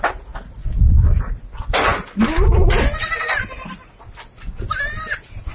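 Osmanabadi goats bleating in a pen: one call of about a second starting a little over one and a half seconds in, and a shorter bleat around four and a half seconds in, over low rumbling and a few knocks.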